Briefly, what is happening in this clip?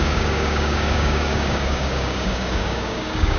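Ford diesel engine idling steadily while its DPF regeneration is running.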